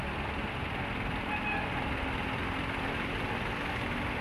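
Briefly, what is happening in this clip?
Road traffic at a city intersection: vehicle engines and tyres making a steady rumble.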